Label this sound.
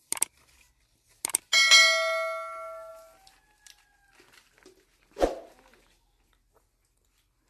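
metal object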